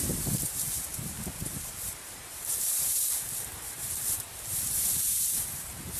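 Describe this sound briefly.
Footsteps swishing through tall dry grass, with irregular rustling of grass and clothing and occasional low rumbles.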